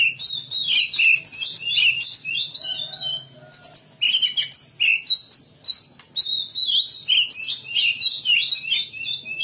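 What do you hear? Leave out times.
White-rumped shama (murai batu) singing continuously: a fast, varied run of whistles, rapid trills and chattering notes.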